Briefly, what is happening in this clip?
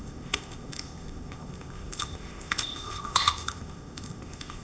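A person eating soft no-bake cheesecake with a metal spoon from a small glass jar: chewing and mouth sounds, with many short clicks and scrapes of the spoon against the glass.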